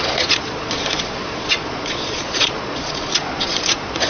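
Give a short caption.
Metal palette knife scraping gritty fibre paste across a stencil on paper.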